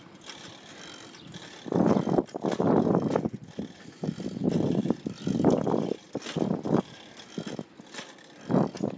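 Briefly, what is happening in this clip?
Bicycle being ridden on a paved street, its chain and frame rattling and clicking.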